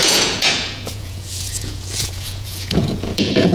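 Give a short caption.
Metal parts clanking, scraping and rattling as a lift block and leaf spring are handled and fitted onto a golf cart's rear axle.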